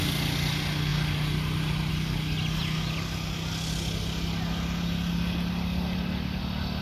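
An engine running steadily at a distance, a low even hum that weakens slightly near the end.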